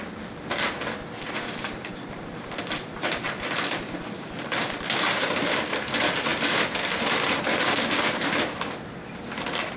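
Newspaper ad circulars crinkling and rustling in irregular bursts as a cat rolls and squirms on them. The crackling grows busier and louder about halfway through and thins out near the end.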